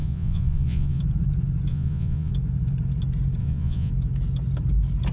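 Ford pickup truck's engine idling steadily, heard from inside the cab, with scattered light clicks and taps over it.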